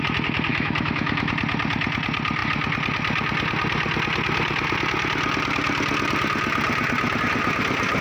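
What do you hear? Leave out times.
Diesel engine of a homemade Kubota-powered tractor running steadily under load as it pulls a disc plow through a wet paddy.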